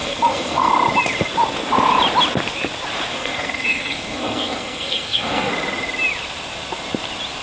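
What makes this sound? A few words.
animal calls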